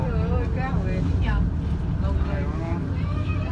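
Steady low rumble of the safari tour vehicle's engine, with people talking over it.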